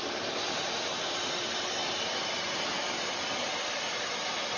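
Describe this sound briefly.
Plasma torch of a Peddinghaus HSFDB 2500 B CNC plate processor cutting steel plate: a steady, loud, high hiss with a faint thin whistle above it.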